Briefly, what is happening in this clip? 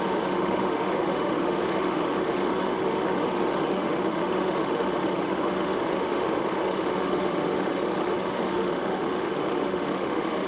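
A motorboat's engine running steadily at speed while towing a waterskier, a constant droning hum over the rush of water and wind.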